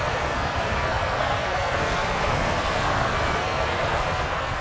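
Blizzard wind blowing steadily, with a heavy low rumble of wind buffeting the microphone.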